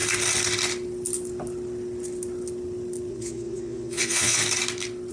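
Small shell mosaic pieces clinking and rattling against each other and a plastic cup as a hand scoops and sorts through them: two short bouts of clatter, at the start and about four and a half seconds in, with a few single ticks between.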